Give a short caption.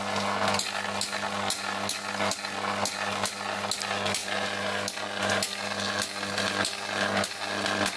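High-voltage transformer driving a Jacob's ladder: the electric arc between the wires runs continuously with a steady electrical hum and a dense crackle of sharp snaps.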